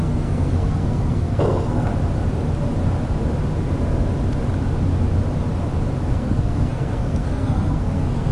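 Steady low hum and hiss of room background noise, at a constant level, with a faint brief sound about one and a half seconds in.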